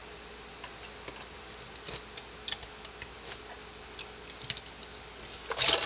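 Scattered clicks and taps of a screwdriver and hands on the plastic housing of a Gallagher M400 electric fence energizer as it is pried apart, with a louder flurry of clicks and snaps about five and a half seconds in.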